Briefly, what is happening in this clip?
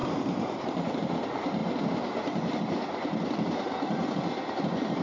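Diesel-hauled passenger trains passing close by, their wheels clattering in a steady rhythm over the rail joints.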